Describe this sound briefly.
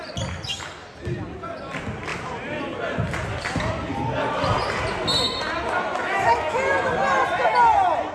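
Basketball bouncing on a hardwood gym court.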